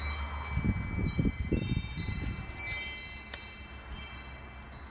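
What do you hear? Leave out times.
Japanese furin wind chime tinkling in the wind: its clapper strikes the small bell again and again, giving bright, high, overlapping ringing tones. A few low rumbles come and go.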